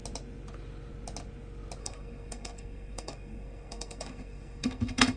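Computer keyboard typing in scattered taps and clacks, with a louder flurry of key strikes and a thump near the end, over a faint steady electrical hum.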